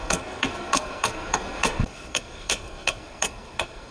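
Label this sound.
axe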